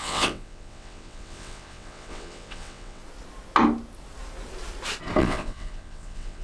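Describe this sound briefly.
Wooden kitchenware being handled and set down on wooden surfaces.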